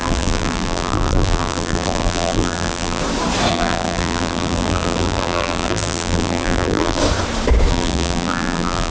public open air swimming pool - Alf, public open air swimming pool
dressing room, may 31, 2008 - Project: "hasenbrot - a private sound diary"